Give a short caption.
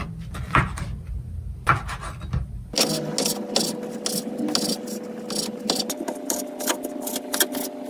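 Water boiling in a stainless steel pot.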